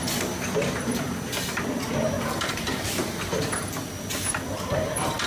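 Automatic waffle cone baking machine running: irregular metallic clicks and clanks from its mechanism, with a few short squeaks over a steady hiss.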